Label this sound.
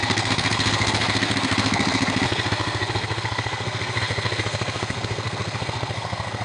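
ATV engine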